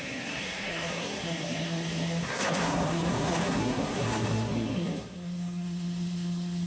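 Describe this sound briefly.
PDQ Tandem soft-touch car wash's rotating brush scrubbing against the car, heard from inside the cabin, over a steady machine hum.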